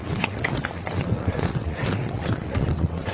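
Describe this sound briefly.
A horse trotting under a rider on soft arena footing: a run of hoofbeats with many sharp clicks mixed in.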